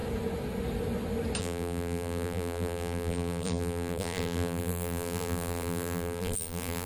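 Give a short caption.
Scattered metallic clinks and knocks of hand tools on the rear suspension as the coilover's lower mount is worked loose.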